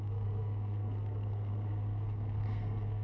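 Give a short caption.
Honda Civic Type R EP3's K20A 2.0-litre four-cylinder engine heard from inside the cabin under steady cruising, with tyre and road noise.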